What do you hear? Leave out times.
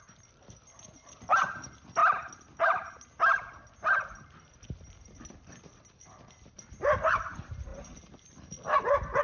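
Dog barking in quick runs of several barks.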